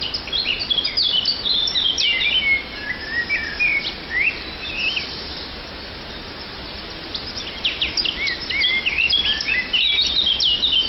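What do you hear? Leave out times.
Small birds chirping and singing, faint, in short high calls and trills that come in clusters with brief lulls between.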